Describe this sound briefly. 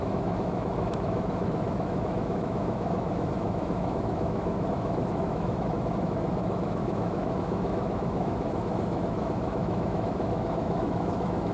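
Floating crane barge's engine idling: a steady, unchanging drone.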